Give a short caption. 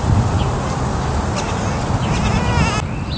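Outdoor yard ambience: short high bird chirps and a couple of quick trilling calls over a steady, uneven low rumble.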